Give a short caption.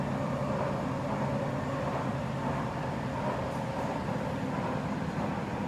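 Running noise heard inside a Toei Oedo Line 12-000 series linear-motor subway car in the tunnel: a steady rumble of the train under way.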